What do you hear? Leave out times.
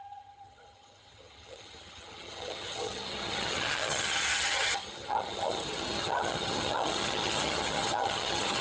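Steam hissing steadily from a standing BR Standard Class 2MT 2-6-0 steam locomotive, with a few short high chirps.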